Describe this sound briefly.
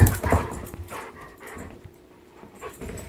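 Labrador retrievers play-fighting over a toy: panting, with scuffling and clattering bursts from paws and bodies, in two spells.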